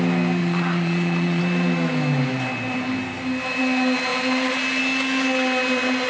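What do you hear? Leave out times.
Concrete mixing machinery running loudly: the electric motor of a mortar pump's hopper mixer churning wet concrete, with a steady hum.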